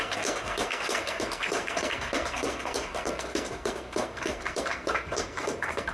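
A small group applauding, with the separate hand claps distinct and irregular. It thins out and stops near the end.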